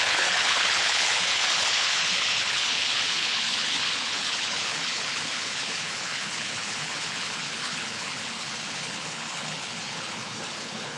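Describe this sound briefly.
Model trains running on the layout's track.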